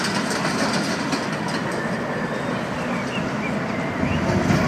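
A tram approaching along the street, its rolling noise growing louder near the end, over steady street noise. A brief sharp click at the very start.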